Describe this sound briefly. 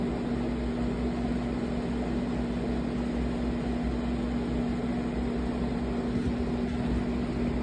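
Steady machine hum with one constant low tone over a soft even hiss, unchanging throughout.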